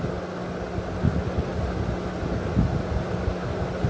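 Steady low hum over even background hiss, with a few soft low thumps.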